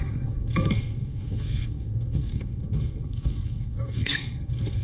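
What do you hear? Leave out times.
Metal spoon clinking against a white ceramic bowl while stirring a chopped vegetable and bean burger mixture: about eight sharp, irregular clinks, several of them ringing briefly.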